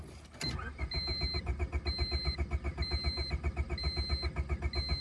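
Honda Civic's starter cranking the engine over without it catching: the cranking stops with a click just after the start and resumes about half a second in. A warning chime beeps about once a second alongside. The engine's oil has been drained and replaced with spray foam, and it won't fire.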